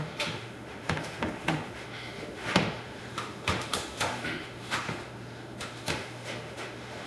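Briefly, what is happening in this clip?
Knife cutting meat and gristle from the lower jaw of a longhorn bull skull, with the skull handled on a wooden table.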